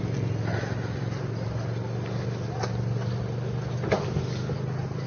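A steady, low motor hum that holds one pitch, with a couple of faint clicks along the way.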